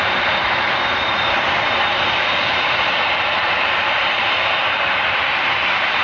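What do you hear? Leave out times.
Silk Way West Boeing 747-8 freighter's four GEnx-2B turbofans running steadily as the jet turns on the runway: an even jet rumble with a thin, high whine over it.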